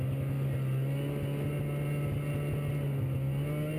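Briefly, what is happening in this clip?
Snowmobile engine running steadily as the sled rides along a snowy trail.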